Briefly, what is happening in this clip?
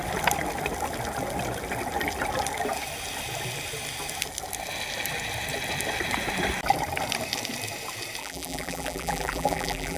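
Underwater ambience picked up by a diving camera.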